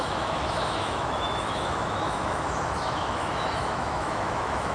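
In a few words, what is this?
birds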